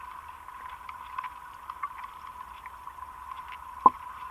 Aukštumala raised bog, Lithuania, dystrophic lake
The Aukštumala raised bog. Hydrophone in the little lake.
Klaipėdos apskritis, Lietuva